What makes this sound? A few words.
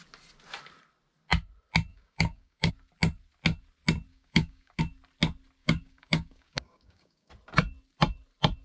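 wood knocking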